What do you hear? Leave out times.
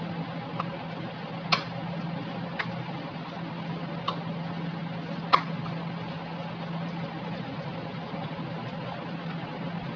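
Metal spoon stirring canned tuna with mayonnaise in a bowl, with a few sharp clicks of the spoon against the bowl.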